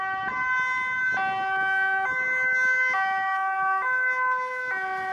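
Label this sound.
ambulance siren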